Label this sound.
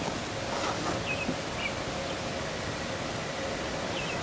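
bird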